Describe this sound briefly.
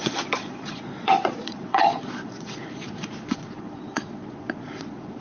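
Wooden baton striking the spine of a Schrade SCHF1 fixed-blade knife to drive it down through a board and split it.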